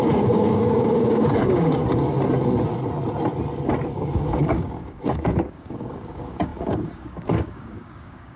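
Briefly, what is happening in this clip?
Small rail car rolling along narrow-gauge track, its steel wheels rumbling on the rails with a wavering hum.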